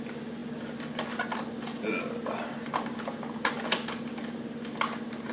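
Irregular light clicks and taps of a hard clear-plastic blister tray being handled while twist ties are undone from an action figure, over a steady low hum.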